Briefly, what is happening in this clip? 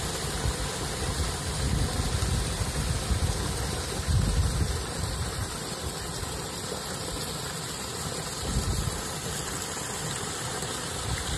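Wind buffeting the microphone in irregular low rumbling gusts over a steady rushing hiss.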